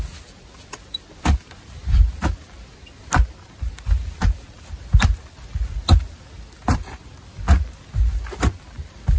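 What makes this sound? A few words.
shovel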